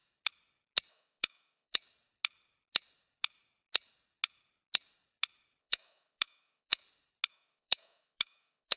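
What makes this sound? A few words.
clock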